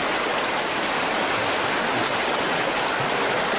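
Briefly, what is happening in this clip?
Steady rushing sound like running water, starting suddenly and slowly growing louder, with no tune or pitched notes in it.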